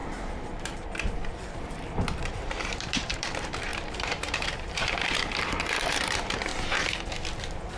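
Egg-shaped toy packaging crackling and clicking as it is pried and peeled open by hand, with scattered sharp clicks and a denser run of crinkling and crackling about four and a half to six and a half seconds in.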